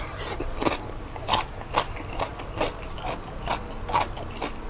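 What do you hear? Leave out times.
A person chewing close to the microphone, biting into and crunching a raw cucumber slice dipped in sambal.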